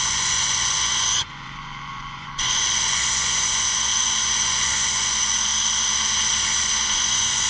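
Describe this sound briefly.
Petrol-engined pressure washer (Honda GX390 driving a 15 lpm Interpump) with a turbo nozzle blasting block paving: a steady loud spray hiss over the running engine.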